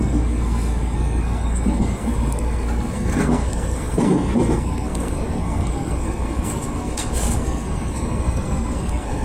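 Odakyu Line commuter train running, heard inside the passenger car as a steady low rumble. A few brief, louder sounds come about halfway through.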